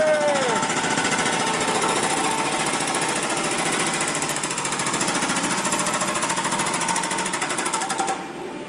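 Loud, rapid machine-like rattling, a dense fast pulsing noise, with a tone sliding down at the very start; it cuts off suddenly about eight seconds in.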